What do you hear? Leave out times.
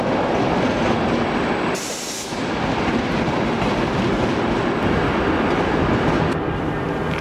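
A passenger train of ČD coaches rolling through a station, its wheels rumbling and clattering on the rails.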